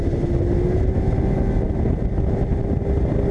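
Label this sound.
outboard motor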